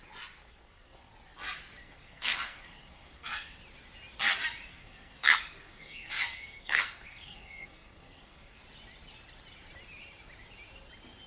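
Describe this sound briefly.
A steady, high insect drone, typical of crickets.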